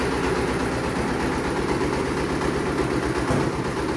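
Mini tractor engine idling steadily with an even firing rhythm, its pitch shifting slightly about three and a half seconds in.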